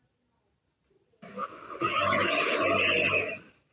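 A loud burst of rough, noisy sound coming over a video-call microphone, with a low buzz underneath. It starts about one and a half seconds in and stops after about two and a half seconds.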